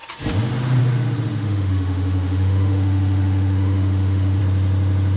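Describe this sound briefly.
Dodge Challenger Scat Pack's 392 HEMI V8, on its stock intake, cranking briefly on the starter, catching and flaring up.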